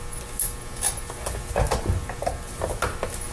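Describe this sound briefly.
Light metallic clicks and clinks, irregularly spaced, as a saw chain and bar are fitted onto a chainsaw and a bar wrench is handled at the bar nuts.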